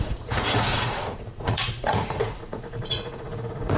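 Small FA-400 clone solder fume extractor fan running with a faint steady hum. Over it come a few sharp clicks and knocks, with a short rattle about three seconds in. The fan motor is one the owner suspects is a dud.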